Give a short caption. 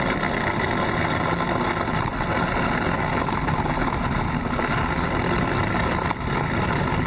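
Polaris RZR side-by-side driving steadily over a dirt and gravel track, heard from a camera on its bumper: engine running under way mixed with tyre and rolling noise.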